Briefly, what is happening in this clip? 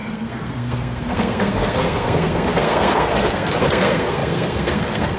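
A W-class tram rolls past on street tracks.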